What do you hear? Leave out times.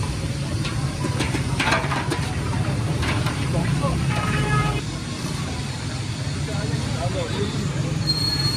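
Metal milk pots being spun by hand in a tray of iced water, sloshing and splashing.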